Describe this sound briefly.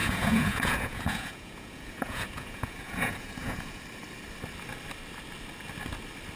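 A faint steady rush of falling water from a waterfall, broken several times by loud irregular rumbling buffets of wind and handling noise on an action camera's microphone.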